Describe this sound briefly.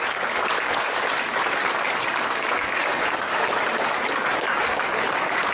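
Theatre audience applauding, a dense, steady clapping that goes on without a break.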